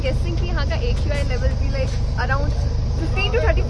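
Voices talking over a steady low rumble.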